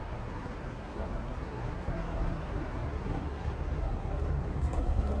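Steady rushing noise with a low rumble. Near the end, shirt fabric rustles against the body-worn camera.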